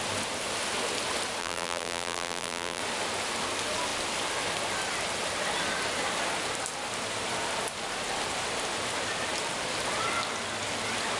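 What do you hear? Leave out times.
Heavy rain pouring down onto a flooded street: a dense, steady hiss.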